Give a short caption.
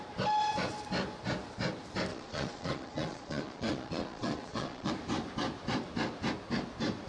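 GWR Manor class two-cylinder steam locomotive No. 7822 pulling away with a train, its exhaust chuffs quickening steadily and growing louder as it comes closer.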